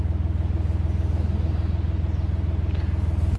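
Narrowboat diesel engine ticking over in neutral, a steady low pulsing drone that holds an even level throughout.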